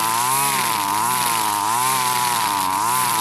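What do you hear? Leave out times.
Husqvarna 542RBS backpack brush cutter's 42cc two-stroke engine running at high revs.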